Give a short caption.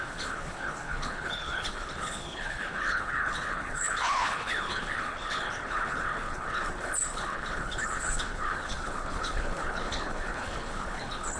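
Crows cawing again and again in the woods, with small birds chirping faintly in between.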